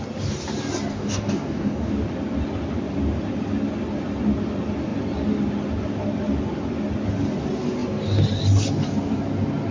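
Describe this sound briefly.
Elevator car travelling down: a steady low mechanical rumble and hum with a few clicks.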